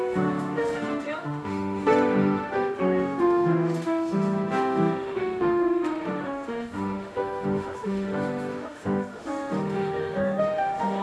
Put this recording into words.
People eating at La Cale restaurant with a piano player, Zoom H6